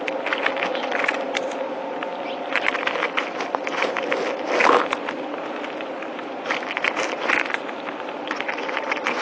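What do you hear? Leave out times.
Eastern gray squirrel cracking and chewing seeds up close.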